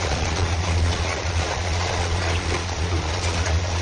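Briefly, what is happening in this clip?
Close-up eating noises: chewing with many small wet mouth clicks.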